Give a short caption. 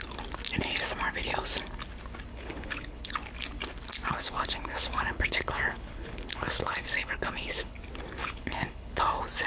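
Close-miked chewing of sour gummy worms: soft mouth sounds with many small, sharp clicks scattered throughout as the candy is bitten and chewed.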